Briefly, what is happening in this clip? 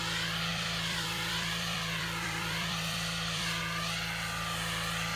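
Engine and blower of a spray-injection road-patching rig running steadily.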